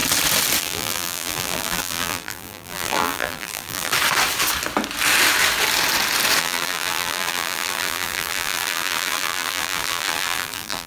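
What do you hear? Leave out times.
Clear plastic zip-top bag crinkling and rustling as it is handled, opened and filled with rolled oats.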